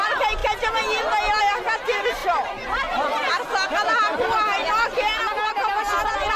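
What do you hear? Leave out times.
A woman talking continuously, with other voices chattering behind her.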